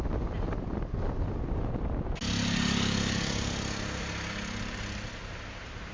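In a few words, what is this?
vehicle and pressure washer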